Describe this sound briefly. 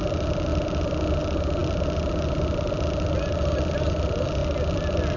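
A vehicle engine idling steadily, holding one pitch with no revving.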